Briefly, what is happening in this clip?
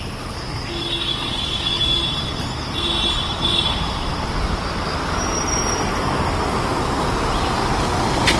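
A motor vehicle passes on the road.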